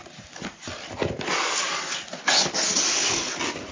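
A large mail parcel being handled: a few light knocks, then about two seconds of loud rustling and scraping of its wrapping.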